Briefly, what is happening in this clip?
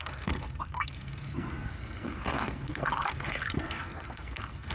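Water splashing and sloshing at an ice-fishing hole as a lake trout is pulled up through it, with scattered clicks and knocks of ice.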